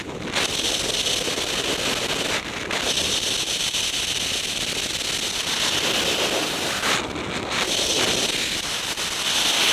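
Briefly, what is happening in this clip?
Freefall wind rushing over the microphone of a skydiver's camera.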